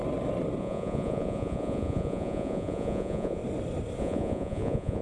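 Wind rushing over the microphone of a Bajaj Pulsar NS200 rider at road speed, a steady loud rush, with the bike's single-cylinder engine running beneath it.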